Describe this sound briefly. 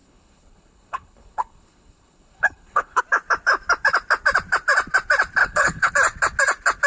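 Female chukar partridge calling: two single notes.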